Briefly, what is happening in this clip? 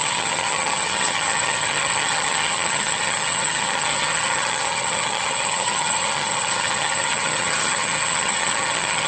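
Boutelje Honey Auger running steadily as it grinds crystallised honey: an even machine hum with a constant thin high whine.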